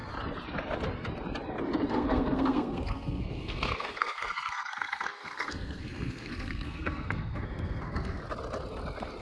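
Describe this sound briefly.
Giant Reign E+ electric mountain bike rolling down a rough enduro trail: tyres rumbling over the ground and the bike rattling, with many small knocks.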